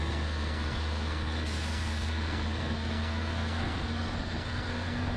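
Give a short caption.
1988 Mack CF fire truck's diesel engine running while driving.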